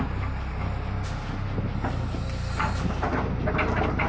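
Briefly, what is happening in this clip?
Hydraulic excavator's diesel engine running steadily under work.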